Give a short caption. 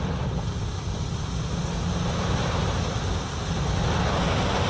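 Diesel engine of a Hino Ranger dump truck running steadily while the hydraulic hoist tips the bed up to unload crushed stone.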